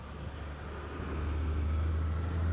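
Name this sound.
vehicle engine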